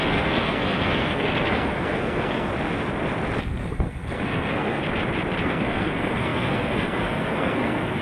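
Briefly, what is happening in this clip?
Wind rushing over the microphone of a camera on a moving bicycle.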